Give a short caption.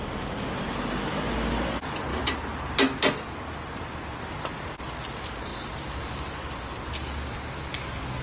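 Meat sizzling on a charcoal barbecue grill, a steady hiss over a low rumble.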